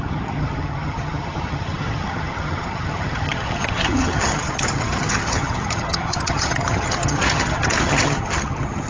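Steady low rumble of street traffic, with a run of small clicks and crackles from about three and a half seconds in until near the end.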